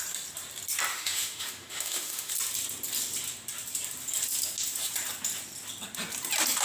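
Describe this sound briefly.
A Shih Tzu and a Corgi scuffling with each other: whimpers and a few sharp barks.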